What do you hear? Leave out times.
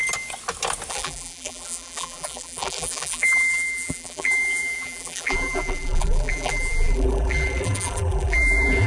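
Keys jangling and a few clicks.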